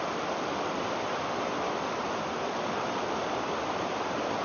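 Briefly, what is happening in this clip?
Shallow rocky river rushing over boulders in small white-water rapids: a loud, steady rush of water that does not change.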